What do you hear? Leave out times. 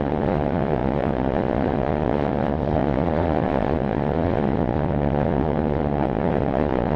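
Steady rush of wind on an outside-mounted action camera's microphone, mixed with the tyre and road noise of a vehicle driving at speed on a paved highway.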